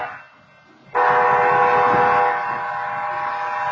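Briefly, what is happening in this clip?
A diesel freight locomotive's air horn sounds a series of blasts for a grade crossing.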